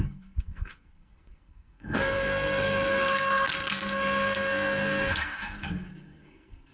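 Electric hydraulic log splitter: the motor starts about two seconds in and hums steadily for about three seconds while the ram drives a log into the splitting wedge. The wood cracks and splits midway, then the motor winds down. Light knocks of the log being handled come before.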